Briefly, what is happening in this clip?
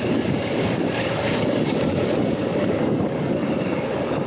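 Amtrak passenger train of diesel locomotives and double-deck Superliner cars passing and gaining speed, a steady loud rumble of engines and steel wheels on rail as it rolls over a short trestle.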